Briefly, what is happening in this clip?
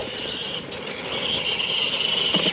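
Electric RC monster trucks (Clod Buster-style) racing.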